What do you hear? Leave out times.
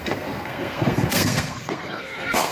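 Consumer fireworks going off close by: a string of sharp bangs and crackling.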